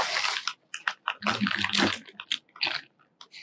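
Cardboard box being opened and handled by hands in vinyl gloves, with the plastic wrap inside crinkling: a longer scraping rustle at first, then a run of irregular short crackles and rustles.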